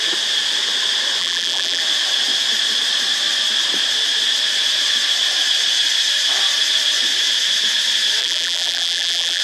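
A steady, high-pitched insect chorus drones without a break, with a few faint knocks and rustles beneath it.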